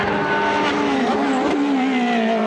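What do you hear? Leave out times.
Race car engines at full throttle, the pitch climbing high and dropping sharply at each upshift.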